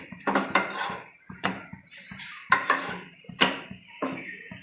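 Bread slices being turned and moved by hand on a black griddle (tawa): irregular light taps and scrapes as the slices drop and slide on the pan.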